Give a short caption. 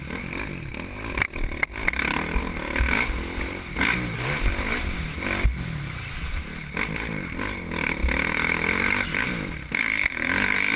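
Dirt bike engine revving up and down as the motorcycle is ridden along a twisty trail, its pitch rising and falling with each burst of throttle. A few sharp knocks come through.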